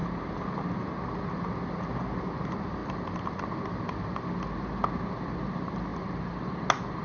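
Steady room hum with a few light plastic clicks as a part is fitted onto a plastic toy bubble gun, the sharpest click about seven seconds in.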